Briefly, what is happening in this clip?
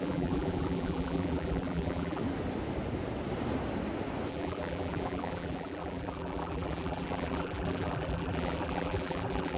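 Ocean surf breaking on a sandy beach.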